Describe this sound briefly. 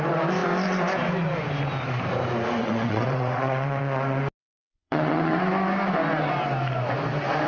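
Rally car engines revving hard as they pass, the pitch climbing and falling with the gear changes.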